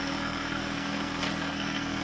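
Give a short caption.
John Deere 1025R compact tractor's three-cylinder diesel engine running steadily while the loader-mounted stump bucket is pushed through the soil digging a trench.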